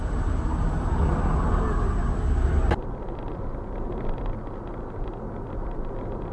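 Vehicle road noise as picked up by a dashcam: a steady rumble, then after a sudden cut about three seconds in, a quieter, thinner steady noise of a car driving along a highway.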